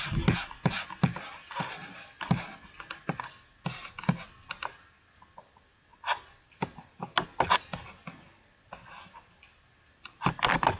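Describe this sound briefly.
Irregular tapping and clicking of typing on a computer keyboard and clicking a mouse, with a few louder sharp clicks scattered through.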